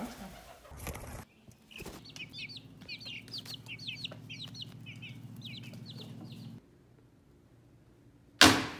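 Guinea keets and a young chick peeping, a fast run of short high cheeps over a steady low hum, cutting off abruptly. Near the end, a single loud sharp crack.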